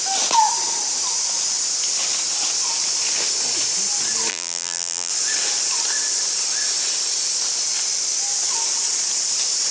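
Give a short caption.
Steady high-pitched drone of forest insects.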